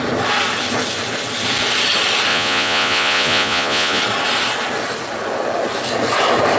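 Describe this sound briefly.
Pet grooming blower blowing a steady rush of air through its corrugated hose onto a cat's wet fur, the hiss changing in tone as the nozzle moves over the coat.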